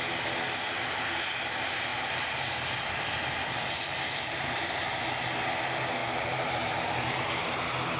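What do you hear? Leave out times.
ATR 72-600's twin Pratt & Whitney Canada PW127M turboprop engines running as the airliner taxis.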